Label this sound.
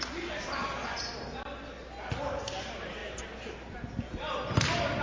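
basketball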